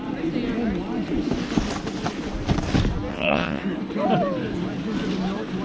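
Indistinct voices of people talking on the slope, with one higher voice calling out about halfway through, over scattered short knocks and scrapes.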